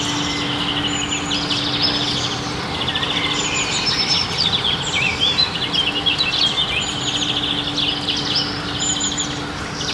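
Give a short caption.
Several birds chirping and singing continuously.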